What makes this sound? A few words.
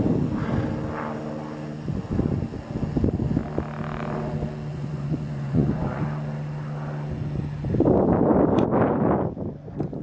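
aircraft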